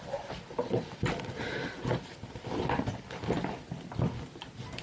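Handling noise as a handbag and its contents are moved about: a handful of irregular soft knocks and rustles.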